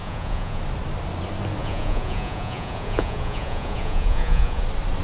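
Outdoor ambience: low, uneven wind rumble on the microphone, with a few faint high bird chirps and one sharp click a little past halfway.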